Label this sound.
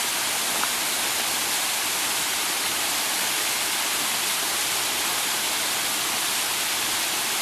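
running water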